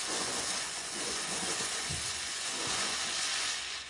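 Firework smoke bomb hissing steadily as it burns and pours out smoke; the hiss falls away a little before the end.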